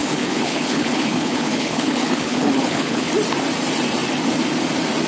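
Steady background noise of a restaurant dining room, an even low rumble with no distinct events.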